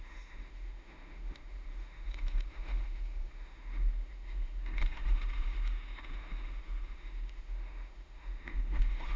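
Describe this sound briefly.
Mountain bike ridden fast downhill, heard through a helmet-mounted camera.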